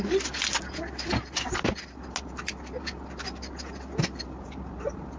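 Sharp clicks and knocks from kitchen items being handled and set down on a counter, about half a dozen, the loudest just under two seconds in, over a steady low hum.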